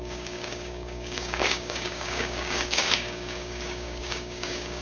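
A shipping package being opened by hand: scattered rustles and scrapes of its wrapping, over a steady low hum.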